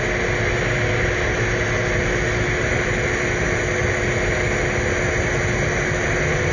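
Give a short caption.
TIG welding arc on a carbon steel pipe root pass at about 95 amps: a steady hiss with a constant hum under it.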